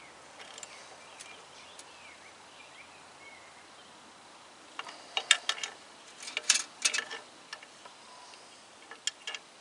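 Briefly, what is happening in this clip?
Irregular clusters of light metallic clicks and clinks from hand tools and parts being worked at a Jeep Cherokee's rear drum brake backing plate.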